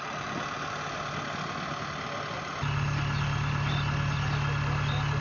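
Kubota DC70 combine harvester's diesel engine running steadily at idle. About two and a half seconds in, the sound abruptly becomes much louder and heavier in the low hum, as if heard right beside the machine.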